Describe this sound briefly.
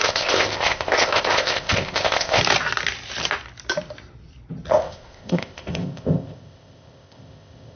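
Stencil paper and its backing sheet crinkling and rustling as adhesive stencil hearts are peeled off and pressed onto a tumbler.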